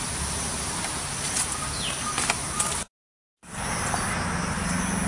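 Outdoor ambience: a steady background hiss with a few short, falling bird chirps and a couple of sharp clicks. The sound drops out completely for about half a second a little after two and a half seconds in, then the ambience resumes.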